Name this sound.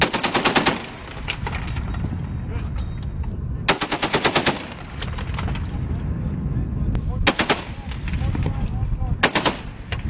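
machine gun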